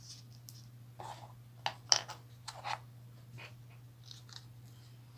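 Small scissors snipping at a little heat-moulded craft piece, a scattered run of faint, irregular cuts, the clearest about one and a half to two and a half seconds in.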